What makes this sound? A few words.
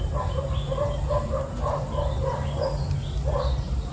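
animal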